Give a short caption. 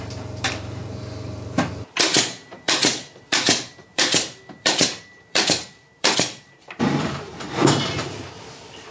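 Steady workshop hum with a few faint handling clicks.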